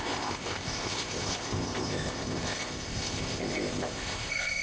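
Loaded freight hopper cars rolling slowly at close range during shunting, their wheels rumbling and clanking on the rails. A short high wheel squeal comes near the end.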